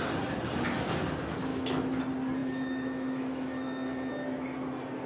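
Schindler hydraulic elevator running during a ride, heard from inside the car: a steady mechanical rumble, with a steady hum that comes in about one and a half seconds in and drops away near the end.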